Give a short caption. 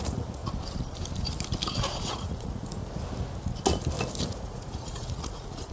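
Wood campfire burning.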